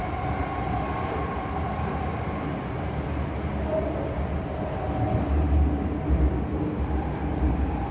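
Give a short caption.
MTR Island Line M-Train metro car running through a tunnel, heard from inside by a door: a steady rumble of wheels and running gear with held whining tones.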